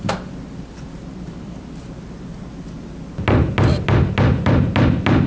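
Claw hammer tapping a nail into an exhibit wall: one light knock just after the start, then seven quick even strikes, about three a second, beginning about three and a half seconds in.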